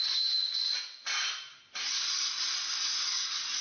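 Cordless electric drill working on a steel table frame in three bursts: a first of about a second, a short second one, and a longer run of about two seconds that stops near the end, with a high-pitched grinding sound.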